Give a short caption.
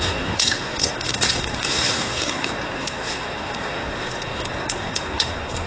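Scattered sharp clicks and snaps, about seven at irregular intervals, from tinder and small kindling being handled and broken.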